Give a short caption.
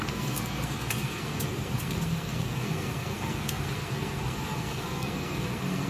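Steady low background hum, with a few faint light clicks as small 3D-printed plastic chassis parts are handled and pressed together.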